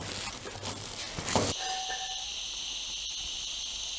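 Plastic bag crinkling, then from about two seconds in a steady hiss of gas from a portable-burner gas canister filling the bag.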